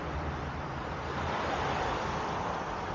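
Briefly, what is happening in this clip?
Road traffic on a multi-lane highway.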